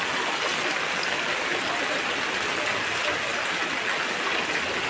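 Steady, even hiss of water with no breaks.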